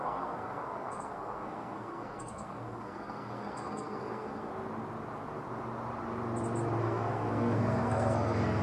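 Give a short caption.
Steady hum of road traffic from a nearby avenue.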